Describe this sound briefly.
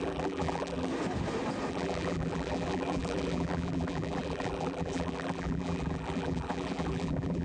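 Steady rumble and rattle of a moving passenger train heard from inside a coach by an open window or door, with wheels clicking over the rails.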